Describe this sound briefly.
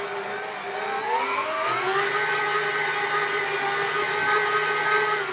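Karaca Mastermaid Chef Pro 1750 W stand mixer's motor running as its dough hook kneads mantı dough.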